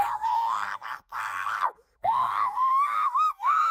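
A person's high-pitched screaming in two long cries. The first starts at once and breaks off a little before two seconds in; the second starts just after and warbles up and down.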